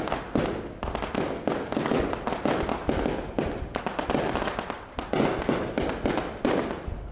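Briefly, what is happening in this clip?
Aerial fireworks going off overhead.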